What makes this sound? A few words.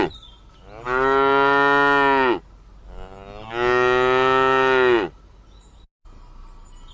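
cow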